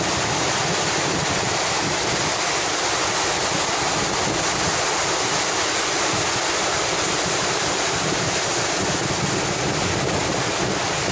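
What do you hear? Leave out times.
Small waves breaking and washing up the beach in a steady rush, with a fairly strong onshore wind buffeting the microphone in gusts.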